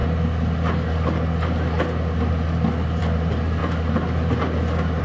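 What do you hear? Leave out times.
Diesel engine of a Komatsu PC200 long-arm excavator running steadily while it works.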